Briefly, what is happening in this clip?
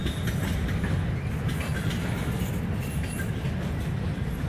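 Freight train's cars rolling past at steady speed: covered hoppers, a tank car and centerbeam flatcars, giving a continuous low rumble with faint wheel clicking.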